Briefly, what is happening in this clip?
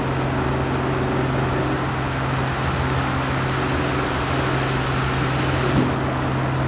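Electric fan running steadily: a constant motor hum under the rush of its airflow.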